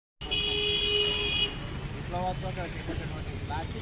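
A vehicle horn honks once, a steady, loud blare lasting about a second and a half, right after a brief dropout in the audio.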